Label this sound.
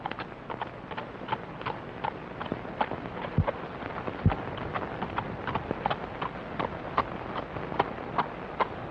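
horse hooves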